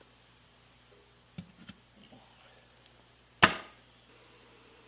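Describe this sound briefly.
Tongs setting a 3-inch 4140 steel cylinder into an electric heat-treating oven.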